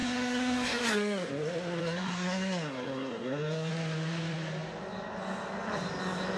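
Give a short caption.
Rally cars with turbocharged four-cylinder engines driving flat out on a gravel stage, revving hard and dropping in pitch through gear changes and sharp lifts off the throttle, with a few sharp cracks and a hiss of tyres and gravel.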